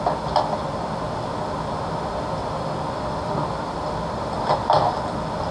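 Low steady hiss of room tone with two brief clicks, a faint one about half a second in and a louder one near four and a half seconds in.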